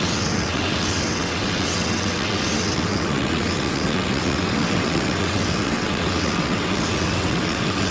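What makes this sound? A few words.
chirping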